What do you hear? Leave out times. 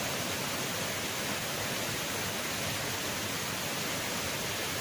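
Waterfall: water pouring over many stepped cascades makes a steady, even rush with no breaks or changes.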